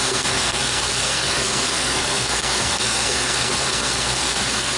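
Steady sizzling hiss of food cooking on the hot plate of an electric grill.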